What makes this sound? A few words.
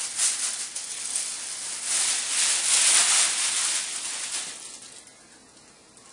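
paper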